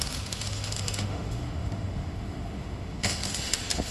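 Electric arc welding crackling and sizzling in two short bursts, the first stopping about a second in and the second starting about three seconds in: tack welds being struck on a car exhaust silencer's steel parts.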